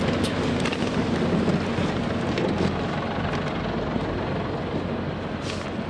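Steady engine hum and rumble of a bus, heard from inside, with a few light clicks and rattles.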